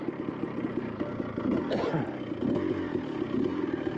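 2001 Honda CR250R's single-cylinder two-stroke engine running at low revs as the bike rolls toward a steep climb, its pitch shifting about two seconds in.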